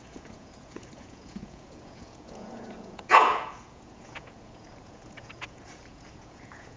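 Yorkshire terrier puppies scampering, their claws clicking and tapping on the floor, with one short, loud puppy bark about three seconds in.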